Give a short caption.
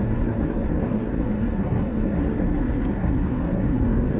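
Steady road and engine noise heard from inside a moving car.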